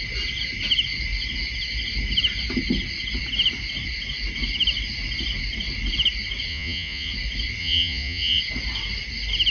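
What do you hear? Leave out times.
Crickets and other insects chirring steadily in a chorus.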